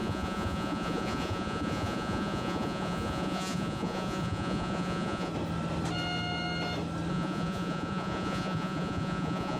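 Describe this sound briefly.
Diesel railcar running along single track: a steady engine hum under a high, steady whine, with scattered clicks from the wheels over the rails.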